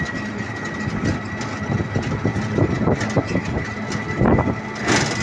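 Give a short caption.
Road noise from inside an open three-wheeled rickshaw riding over a bridge deck: frequent rattles and knocks of the body and a steady high-pitched whine.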